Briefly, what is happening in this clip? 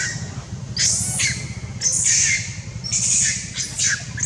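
Baby long-tailed macaque screaming in distress over and over while pinned under a larger monkey.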